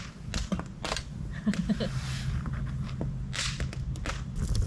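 Wood campfire burning in a fire pit, crackling with scattered sharp pops; the loudest pop comes about three and a half seconds in.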